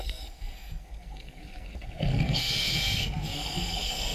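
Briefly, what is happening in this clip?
Scuba diver breathing through a regulator, heard underwater.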